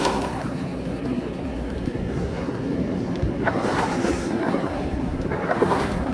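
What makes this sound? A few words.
fish splash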